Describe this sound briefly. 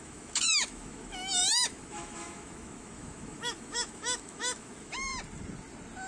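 Male rose-ringed (Indian ringneck) parakeet calling at close range: a string of loud, harsh screeches and shorter arched squawks.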